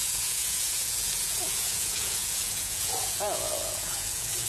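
Whole striped bass and eggplants sizzling on a gas grill, a steady hiss. A brief high, wavering voice-like call comes about three and a half seconds in.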